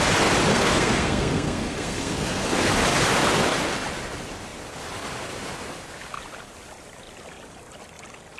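A rushing, surf-like noise that swells twice, about three seconds apart, then fades away.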